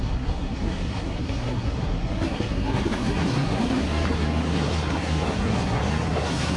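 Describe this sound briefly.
Passenger train running, heard from on board a coach: a steady rumble with wheels clicking over the rail joints.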